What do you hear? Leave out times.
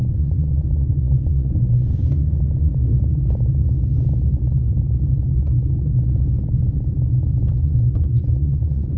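Road noise inside a moving car.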